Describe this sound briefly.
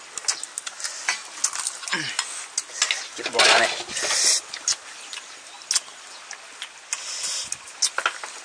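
Small clicks and taps of a cooked river snail shell being handled and picked at with a stem, with short slurping sucks as the snail meat is eaten from the shell.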